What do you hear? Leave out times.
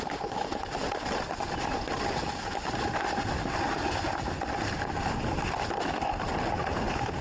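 Snowboard running fast down a packed-snow trail: a steady scraping rush of the board over the snow, with a faint steady hum in it and wind buffeting the camera's microphone.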